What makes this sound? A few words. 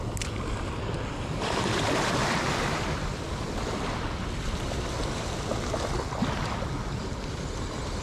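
sea waves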